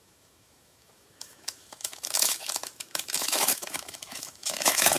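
Gloved hands tearing open the shiny foil wrapper of a Panini Prizm basketball card pack, crinkling and ripping. It starts about one and a half seconds in, with the loudest rips near the end.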